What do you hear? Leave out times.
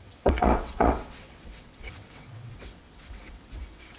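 Wooden parts being hand-sanded with sandpaper: several stretches of scratchy rubbing.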